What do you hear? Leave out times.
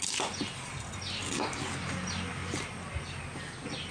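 Knife chopping through a raw whole chicken on a plastic cutting board: a few sharp knocks as the blade goes through and strikes the board.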